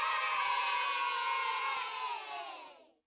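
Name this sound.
crowd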